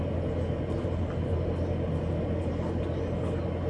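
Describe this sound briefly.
Steady low hum with a faint hiss: room tone.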